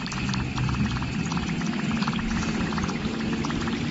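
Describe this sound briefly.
Shimano Stradic CI4+ spinning reel being cranked steadily on a retrieve: a soft, fast, even whirring rattle over a low hum.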